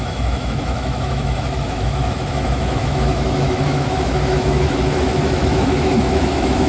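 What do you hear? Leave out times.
Small LMS steam tank locomotive working a goods train, its exhaust and running growing steadily louder as it pulls away and comes closer.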